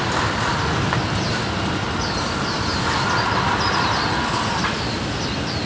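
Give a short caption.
Steady outdoor traffic noise, with birds chirping over it in many short falling chirps throughout.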